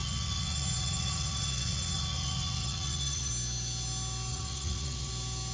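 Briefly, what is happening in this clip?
1.5 kW water-cooled CNC spindle running steadily, unloaded: a quiet, even high whine over a low hum.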